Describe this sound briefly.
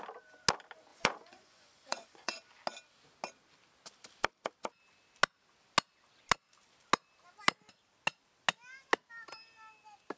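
Sharp chopping strikes of a blade on a wooden stump.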